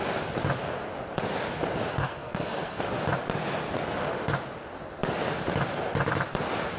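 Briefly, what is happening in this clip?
Evolution Fireworks 'Hellkalt' 19-shot fireworks battery firing.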